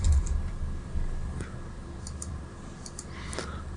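Computer keyboard typing and mouse clicks: scattered light, irregular keystrokes spread through the few seconds, over a low hum that fades during the first second.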